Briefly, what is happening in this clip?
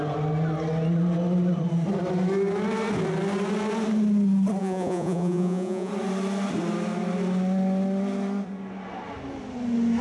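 Audi A4 DTM race car's V8 engine at full throttle, its pitch climbing through each gear and dropping at every upshift, with lifts and blips for corners.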